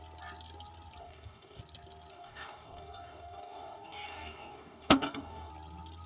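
Rat-scaring bamboo water knocker (pancurendang) with water running through it. About five seconds in, the pivoting bamboo tube drops and strikes the bamboo beneath with one sharp knock that rings briefly.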